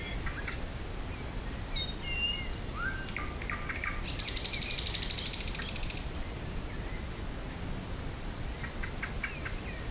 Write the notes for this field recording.
Bird calls from the trees on Nötö in the night, around 23:30, with the sun barely gone down.